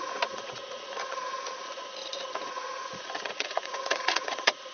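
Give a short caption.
Irregular clicks, taps and knocks of hands and tools working the plastic liner and fasteners inside a car's front wheel well, a few louder knocks among them, over a steady hum.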